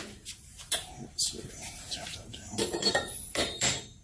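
Metal-on-metal clinks as a steel spacer is set onto the nose of a VW stroker crankshaft and worked down with a metal tool, a tight fit on the crank. A few faint clicks come first, then a quick run of louder, sharp clinks near the end.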